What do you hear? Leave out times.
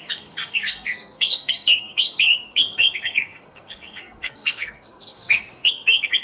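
Several small songbirds chirping and twittering in dense, overlapping runs of short high calls and trills, with no pause.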